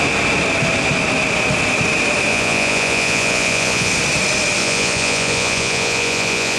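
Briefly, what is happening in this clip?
Electric commuter train running along a platform, a steady high motor whine over rail rumble that falls in pitch as the train slows.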